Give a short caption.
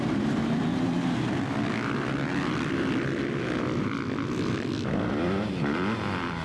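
Motocross dirt bike engines revving and running, several at once, their pitch rising and falling again and again as the throttles are opened and closed.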